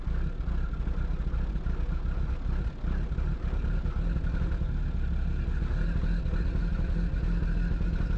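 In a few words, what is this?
truck engine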